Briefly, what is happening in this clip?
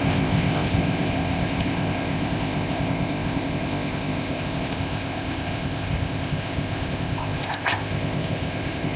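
A steady machine hum runs throughout.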